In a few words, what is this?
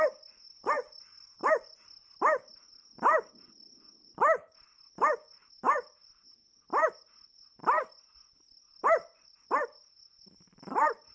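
dog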